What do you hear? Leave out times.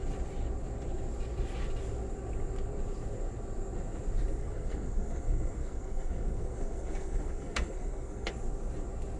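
Steady low rumble of a moving Amtrak passenger train heard from inside the coach.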